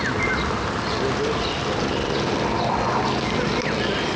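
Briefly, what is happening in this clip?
Balsa RC speedboat's 3300kv brushless inrunner motor running at speed across the water, heard from the shore.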